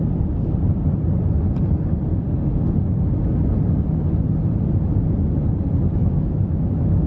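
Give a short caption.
Airbus A320's jet engines running, heard from inside the cabin as a steady low rumble.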